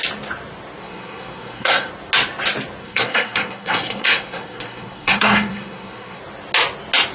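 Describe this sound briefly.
Click-type torque wrench set to 40 newton metres tightening hex-socket bolts on a lathe bed, giving sharp metallic clicks at irregular intervals as each pull reaches torque, with quieter ticking between pulls.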